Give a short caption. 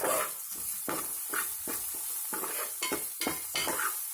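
A steel spatula scraping and stirring fried onions and powdered spices around a metal pan, over a steady frying sizzle.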